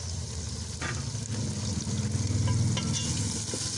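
Chunks of raw meat sizzling in hot oil and onions in an aluminium pot, stirred with a wooden spoon that knocks against the pot a few times.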